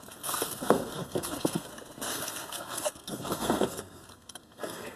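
Rubbish being rummaged through in a dumpster: rustling and knocking of plastic and cardboard in irregular bursts, with a few sharp clicks.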